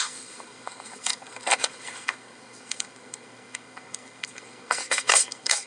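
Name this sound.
plastic toy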